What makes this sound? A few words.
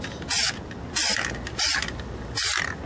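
spray paint can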